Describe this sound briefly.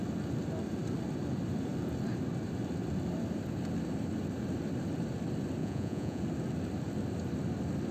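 Steady airliner cabin noise in flight: engine and airflow noise heard from inside the cabin as an even, unchanging low rumble.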